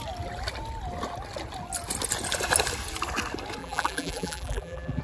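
Water trickling and splashing, with a crackly patch in the middle, over a faint wavering tone that stops near the end.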